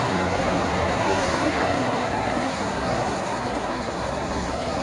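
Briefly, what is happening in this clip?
Steady rumble of distant road traffic.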